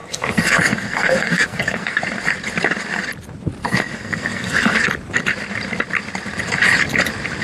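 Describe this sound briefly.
Narrow cross-country skis hissing and scraping over snow during a fast descent, picked up close to the skis. The noise surges unevenly, with scattered crunches and clicks.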